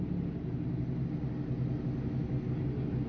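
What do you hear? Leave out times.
Motorboat engine running steadily, a constant low hum that holds the same pitch throughout.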